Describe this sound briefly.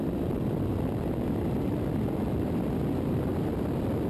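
Loud, steady rush of wind and engine noise from an LS V8-swapped Mazda Miata driving down a drag strip at speed, with no clear rise or fall in engine pitch.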